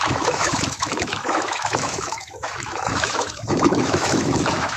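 Wind buffeting the microphone, with water lapping and slapping against the hull of a small open wooden fishing boat; the level rises and falls unevenly.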